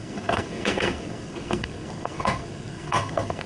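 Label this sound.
screwdriver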